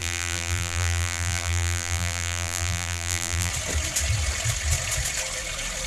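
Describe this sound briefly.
Water pouring steadily from a plastic hose into a small rock-lined pool, splashing as the pool fills.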